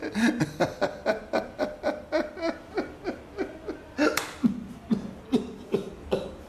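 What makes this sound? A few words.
laughter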